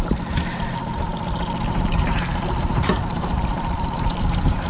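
Water sloshing and gurgling against a moving boat's aluminium hull at the stern, over a steady outboard motor hum at trolling speed. Two short knocks about half a second and three seconds in.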